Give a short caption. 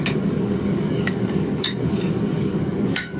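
Blacksmith's hammer blows on a red-hot mild steel bar over an anvil: a quick cluster of strikes.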